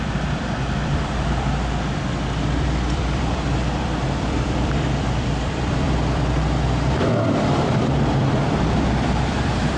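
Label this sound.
car engine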